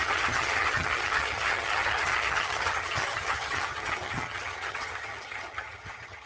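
Audience applauding, dense clapping that slowly fades away over the last couple of seconds.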